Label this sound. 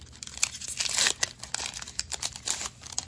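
foil wrapper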